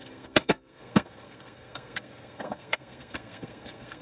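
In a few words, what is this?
hand tool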